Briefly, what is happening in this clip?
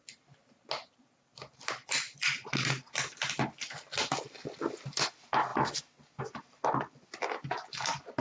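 Upper Deck Contours hockey card box being torn open by hand and a pack unwrapped.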